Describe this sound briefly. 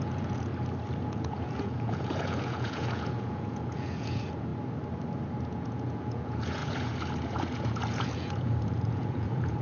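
River water rushing and lapping around a kayak.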